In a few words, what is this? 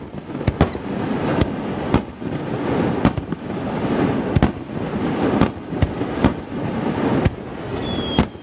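fireworks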